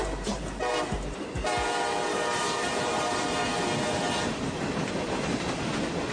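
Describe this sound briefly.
CSX diesel freight locomotive sounding its multi-tone air horn at a grade crossing.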